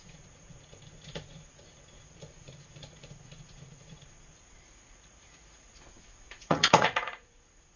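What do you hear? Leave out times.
Scattered metal clicks and knocks of hand tools working on a seized compressor clamped in a vise.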